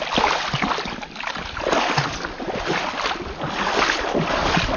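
Shallow seawater splashing and sloshing in irregular bursts as a shark, held by its tail, kicks and thrashes in ankle-deep water.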